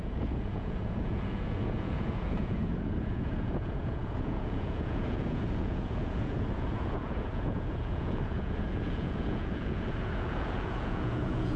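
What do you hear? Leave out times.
Motorcycle ride-along sound: wind buffeting the microphone over the bike's engine running at low road speed.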